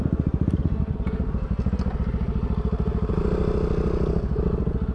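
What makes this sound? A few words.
motorcycle engine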